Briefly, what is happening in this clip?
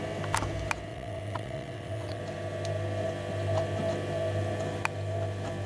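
Panasonic (Vestel-built) washing machine in its wash phase with a near-full load of linen: a steady hum from the recirculation system, under a higher whine as the drum turns the load, and scattered light clicks.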